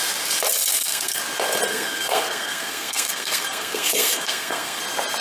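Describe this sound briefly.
Whole spices, green chillies and grated coconut being dropped into a stainless-steel mixer jar: a few short rattles and rustles, with sharp clinks and taps against the steel jar.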